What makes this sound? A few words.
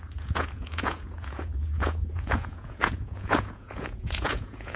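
footsteps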